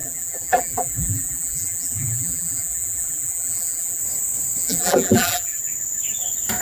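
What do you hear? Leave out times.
Knife slicing a peeled mature pumpkin, each cut ending in a sharp knock.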